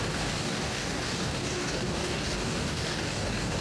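A steady, even hiss with no distinct events: the recording's background noise between spoken lines.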